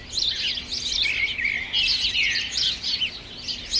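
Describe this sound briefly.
Many birds chirping and singing at once in a dense, unbroken chorus of quick high chirps and trills.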